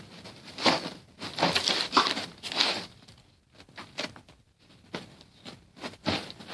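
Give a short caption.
A German Shepherd and a kitten wrestling on a bed, with the comforter rustling and scuffling under them. The sound comes in irregular bursts with short pauses between.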